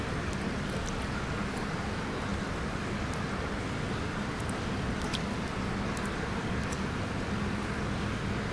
Silent Valley tunnel
Water Drops recording
Newry and Mourne, UK, 25 April 2010